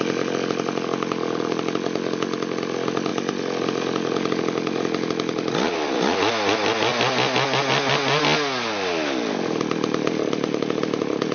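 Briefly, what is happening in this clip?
Two-stroke chainsaw engine, bar and chain removed, idling steadily.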